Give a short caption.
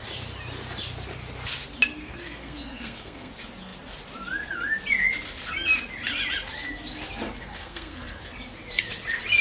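Small birds chirping.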